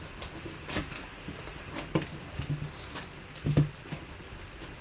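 Cardboard box and foil trading-card packs being handled: a string of light knocks, taps and rustles, the strongest about two-thirds of the way through.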